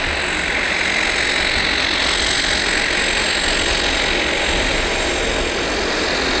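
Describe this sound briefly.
Aircraft engine running steadily: a continuous rush with a thin, steady high whine over it.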